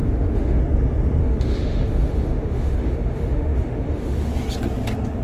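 Ford F-150 pickup heard from inside the cab while driving slowly: a steady low engine and road rumble.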